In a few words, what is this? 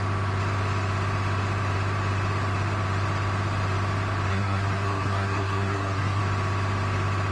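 tractor engine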